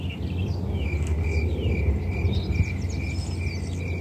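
Small birds chirping, with one high note repeated about four times a second, over a steady low hum.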